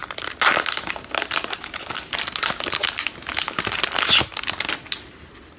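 Topps baseball card pack wrapper being torn open and peeled off a stack of cards, a dense run of crinkling and tearing that stops about five seconds in.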